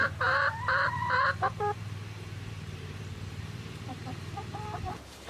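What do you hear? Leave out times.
Backyard hens calling.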